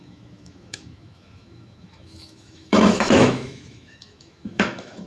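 A few faint clicks of a small screwdriver working in a metal tube, then metal hand tools set down on a wooden tabletop: a loud clattering burst of several knocks a little past halfway, and one more sharp knock near the end.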